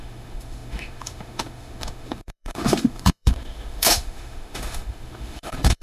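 Handling noise from a cardboard and wooden trading-card box being opened: scattered clicks, taps and knocks, the loudest a sharp knock about three and a half seconds in. The sound cuts out briefly twice.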